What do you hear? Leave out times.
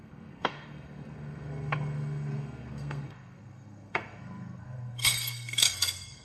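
Kitchen knife cutting papaya on a wooden cutting board.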